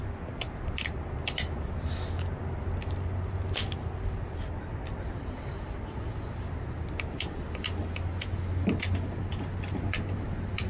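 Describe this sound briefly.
Antler pressure flaker working the edge of a flint biface: irregular sharp clicks and snaps as pressure flakes pop off the stone, some loud, spread across the whole stretch, over a steady low hum.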